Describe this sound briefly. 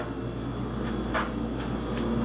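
Steady low mechanical drone with a constant hum, broken by a few faint clicks.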